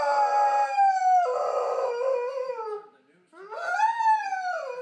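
Golden retriever howling: one long howl that slowly falls in pitch and ends about two and a half seconds in, then after a short gap a second howl that rises and then slowly falls.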